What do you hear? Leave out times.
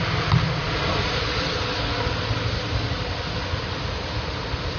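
Steady rain making a constant hiss.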